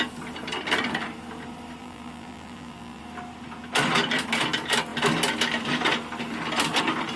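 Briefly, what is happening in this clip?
Tracked hydraulic excavator's diesel engine running steadily, with repeated metallic clanks and rattles from its bucket scraping dirt and its steel tracks as it moves.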